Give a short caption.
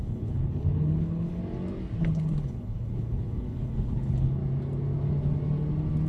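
Hyundai Getz 1.4 litre DOHC 16-valve four-cylinder engine pulling at full throttle from a standstill through a five-speed manual, heard from inside the cabin.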